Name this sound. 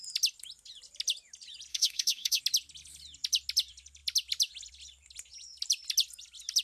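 prinia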